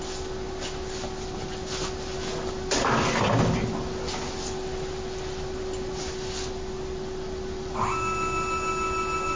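A steady hum from the Denford Micromill 2000 CNC mill, with a brief loud rustling noise about two and a half seconds in. About seven and a half seconds in, the Z-axis stepper motor starts a steady whine as the cutter is jogged down toward the workpiece to set the Z offset.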